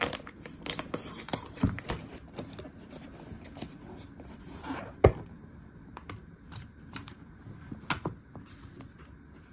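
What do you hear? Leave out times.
Plastic food packaging being handled and opened: irregular crinkles, clicks and snaps.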